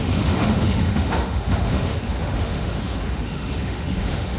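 Canadian Pacific autorack freight cars rolling past, a steady low rumble of steel wheels on rail with a few clacks of wheels over rail joints.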